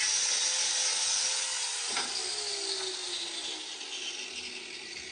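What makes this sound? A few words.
grinder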